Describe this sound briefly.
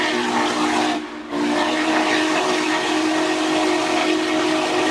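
Steam whistle of Norfolk & Western Class J 611, a 4-8-4 steam locomotive, blowing as it approaches.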